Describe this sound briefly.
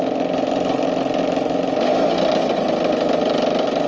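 The engine of a large radio-controlled Spitfire model running on the ground, revving up in bursts.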